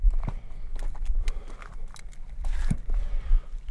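Handling and movement noise: scattered clicks and light knocks over a low rumble as the tape measure is moved into place against the gel block.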